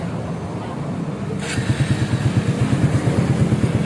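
Kawasaki W175's single-cylinder four-stroke engine starting about one and a half seconds in, then idling with an even exhaust beat through an aftermarket full-system exhaust, louder than the low engine hum before it.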